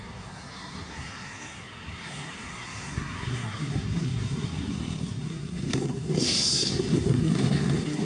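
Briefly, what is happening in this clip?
Four-cylinder two-stroke DLE 222 gas engine on canister mufflers in a 42% Dalton Extra 300 RC aerobatic plane, running at low throttle as it lands and rolls out on grass, growing louder as it comes near.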